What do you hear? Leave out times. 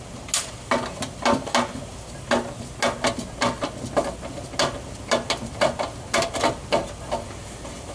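Irregular metallic clicks and knocks from a galvanized sheet-metal blower housing being handled while the screws holding its top channel are taken out.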